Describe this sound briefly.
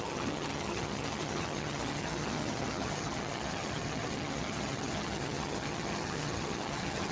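Shallow mountain river rushing over boulders in rapids: a steady hiss of white water.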